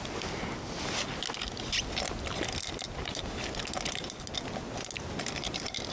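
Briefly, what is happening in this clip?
Cap of a stainless steel bottle being handled and screwed on, giving a run of irregular light metallic clicks and clinks.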